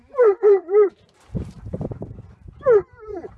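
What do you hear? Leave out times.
Dog barking in loud, high yips.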